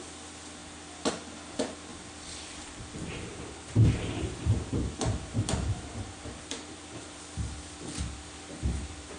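Paper being shifted and pressed flat by hand on a drawing board: a couple of light taps, then a run of dull thumps and rubbing from about three and a half seconds in, and a few more thumps near the end, over a low steady hum.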